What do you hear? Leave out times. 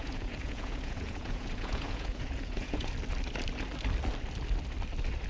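Wind buffeting an action camera's microphone on a moving mountain bike, with scattered clicks and rattles from the bike on a rocky dirt trail.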